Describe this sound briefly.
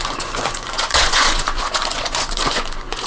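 Plastic wrapper of a trading-card hanger pack crinkling as it is handled and torn open.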